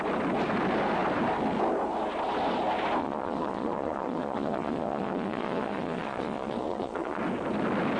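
Anti-aircraft guns firing in sustained bursts, a dense, continuous rattle of shots with no clear gaps.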